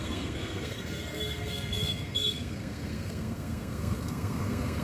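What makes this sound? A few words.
road traffic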